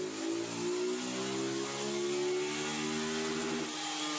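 Honda CG 160 single-cylinder engine, bored out with a 190 kit and breathing through its stock exhaust, pulling at full throttle in fifth gear on a chassis dynamometer, its pitch rising slowly as speed builds. A little before the end the throttle closes and the revs begin to fall.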